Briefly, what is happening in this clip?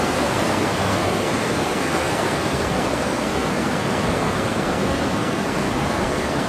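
Ocean surf breaking on a beach, a steady wash of noise.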